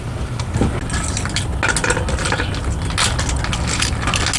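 Loose white gravel clicking and scraping as it is dug at with spoons: scattered small clinks and rattles, the sharpest about two, three and four and a half seconds in.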